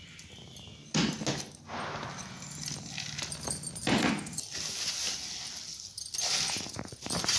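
Stainless steel plates clinking together as ingredients are tipped out, with sharp knocks about a second in and again about four seconds in. In between and after, a hand scrapes and rubs a dry, crumbly khoa, sugar and nut mixture around a steel thali.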